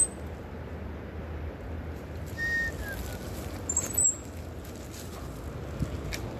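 Bicycle rolling along a dirt trail, a steady low rumble of tyres and handlebar-mounted phone handling noise, with a few short high chirps over it.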